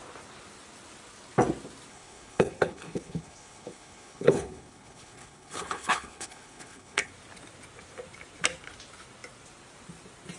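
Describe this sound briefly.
Hand tools and metal engine parts clinking and knocking during the assembly of a small gasoline generator engine.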